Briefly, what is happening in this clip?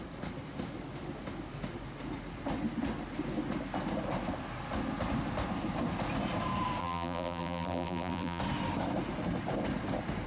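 Diesel passenger trains moving through station pointwork.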